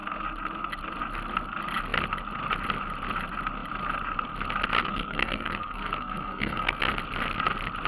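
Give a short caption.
Riding noise from a mountain bike on an asphalt path: a steady rolling hum with frequent short knocks and rattles.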